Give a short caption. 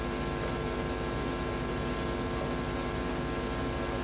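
Steady electrical hum with several constant tones over an even hiss, unchanging throughout.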